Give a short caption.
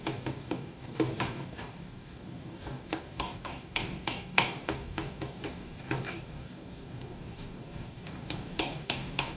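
Knife cutting through a soft baked cake in a glass baking dish, the blade clicking and tapping against the glass in irregular runs of sharp clicks, three bunches of them.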